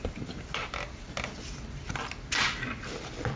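A paper scratch-off lottery ticket being handled and set down on a table: light taps and rustles, with one sharper knock about two and a half seconds in and a smaller one near the end.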